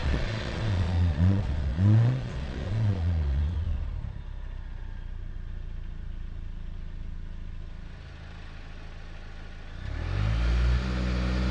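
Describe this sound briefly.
2023 Volvo XC90 B6's 2.0-litre turbo-petrol mild-hybrid four-cylinder accelerating hard through its automatic's gears.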